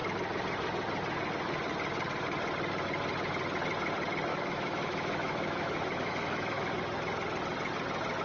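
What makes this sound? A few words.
water pump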